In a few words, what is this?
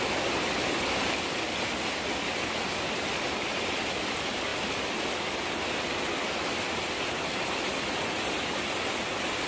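waterfall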